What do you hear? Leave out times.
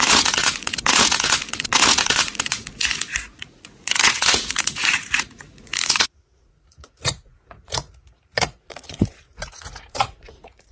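Hands working slime close to the microphone.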